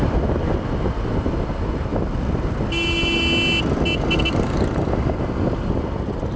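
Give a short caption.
Hero Hunk motorcycle's single-cylinder engine running at a steady cruise under wind rush on the microphone.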